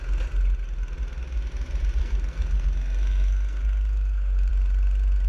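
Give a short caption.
Go-kart engine heard from on board, running continuously, its pitch rising and falling as the kart speeds up on straights and slows into corners, over a heavy low rumble.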